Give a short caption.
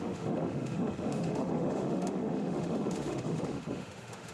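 A vehicle engine running, with uneven low rumbling.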